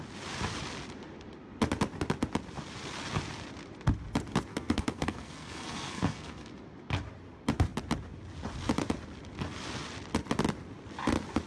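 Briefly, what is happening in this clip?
Aerial fireworks bursting in quick clusters of sharp bangs.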